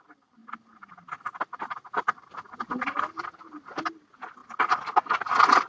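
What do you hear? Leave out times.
Small clicks, scrapes and rattles from hands working a white EQ5 equatorial telescope mount, coming in irregular runs with brief pauses.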